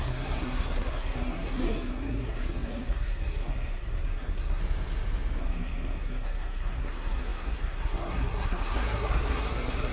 Walking in the small streets, Sitting in front of the temple, Traffic Sound, Elderly voice chatting
Binaural recordings
Zoom H4n+ Soundman OKM II